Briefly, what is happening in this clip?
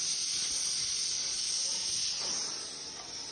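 Gas torch hissing while diamond segments are silver-brazed onto a steel core drill bit.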